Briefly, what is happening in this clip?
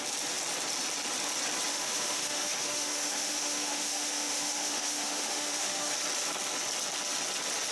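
Feed pellet line machinery running steadily: the continuous mechanical hum and rattle of the motor-driven mixer and pellet mill, with a few steady tones.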